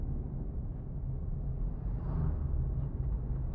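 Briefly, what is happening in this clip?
Car engine and road noise while driving: a steady low rumble with an engine hum, broken by a few brief knocks and clicks.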